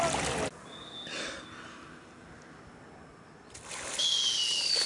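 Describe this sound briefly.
Water splashing and rushing as dolphins tow swimmers along.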